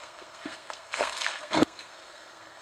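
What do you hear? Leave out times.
A hooked fish splashing and stirring the water at the surface as it is played on the line, over a faint steady trickling.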